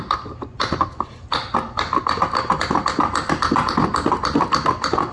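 Loose aluminium flywheel of a Homelite leaf blower engine rocked back and forth by hand on its crankshaft, clicking against it: a few scattered clicks, then rapid clicking about seven a second from about a second in, stopping near the end. The flywheel has play on the shaft, which the owner takes for a sheared flywheel key.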